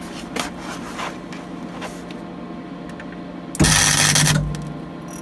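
Gasless (flux-core) MIG welder striking a single tack weld on a steel floor patch: a crackling arc burst just under a second long, about three and a half seconds in. A few faint clicks come before it.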